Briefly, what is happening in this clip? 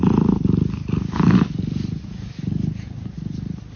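Domestic cat purring steadily while being stroked, a low continuous rumble.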